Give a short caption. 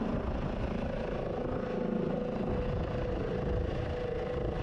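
Eurocopter EC135 air ambulance helicopter lifting off and climbing away overhead, its turbines whining and its main rotor beating steadily and loudly.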